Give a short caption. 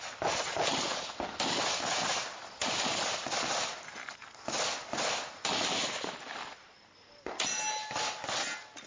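Semi-automatic pistol shots fired in quick strings during a practical shooting stage, broken by a few short pauses. After some shots a steel target rings briefly.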